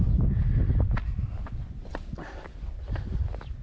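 Footsteps on a paved path, about two a second, over a low rumble of wind on the microphone.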